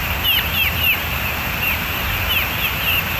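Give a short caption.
Birds calling outdoors: short high chirps scattered throughout.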